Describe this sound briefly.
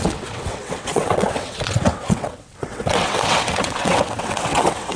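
A small cardboard mailer box being slit open with a knife and unpacked: scraping and tearing of tape and cardboard, the lid flapping open.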